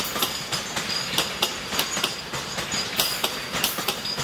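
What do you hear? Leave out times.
Container flat wagons of a freight train rolling past, their wheels clicking steadily over the rail joints in a rapid, continuous clickety-clack.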